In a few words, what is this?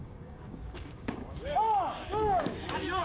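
baseball crowd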